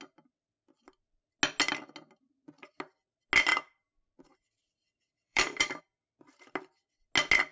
Sound effects > Objects / House appliances
wooden utensils b
Picking up and dropping a wooden spoon on a countertop multiple times.